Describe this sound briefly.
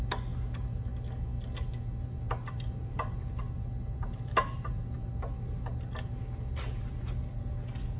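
Scattered sharp metallic clicks and clinks.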